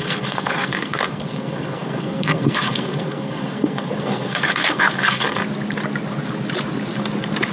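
Kayak being paddled quietly through flooded timber: faint crackling and rustling of twigs and floating debris brushing the hull, with a sharp knock about two and a half seconds in and a lighter click a second later.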